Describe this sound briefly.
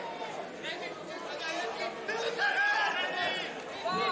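Several voices calling out and chattering over one another during open play on a football pitch, the shouts echoing around a large, sparsely filled stadium.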